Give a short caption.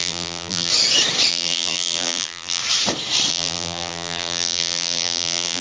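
Clod Buster-type radio-controlled monster trucks running on grass: a high, hissing whir from their motors and gears that swells and fades as the throttle is worked.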